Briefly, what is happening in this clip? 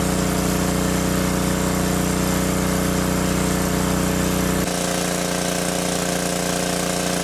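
Small engine-driven water pump running steadily as it pumps water out of a stream pool, its outlet spraying a strong jet of water.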